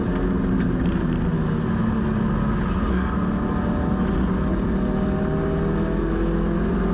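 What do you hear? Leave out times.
Stock car race engine heard from inside the cockpit, its pitch repeatedly rising under acceleration and falling as the throttle lifts through the laps, over steady wind and road noise.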